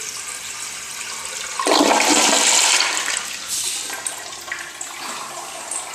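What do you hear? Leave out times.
Crane Plumbing Hymont toilet on a flushometer valve flushing.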